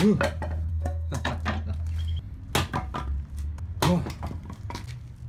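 A series of sharp knocks as a hatchet is struck into firewood to split it: three hard blows with lighter taps between.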